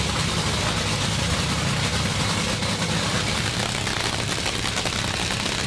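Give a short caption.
Supercharged, nitromethane-burning top fuel drag boat engine running steadily and loudly at a warm-up.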